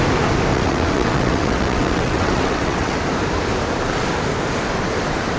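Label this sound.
ocean waves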